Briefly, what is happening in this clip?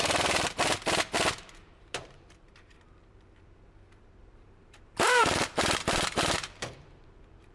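Pneumatic impact gun running in bell housing bolts. First a few short bursts.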